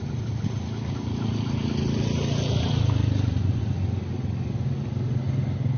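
A motor engine's low rumble, swelling to its loudest about two and a half seconds in and then easing off. It drops away suddenly near the end, after a short clatter.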